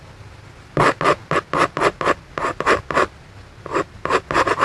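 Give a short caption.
Pen and pencil strokes scratching on drawing paper. Steadier strokes come first.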